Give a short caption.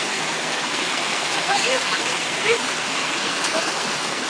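Shallow rocky creek running: a steady rush of water over stones.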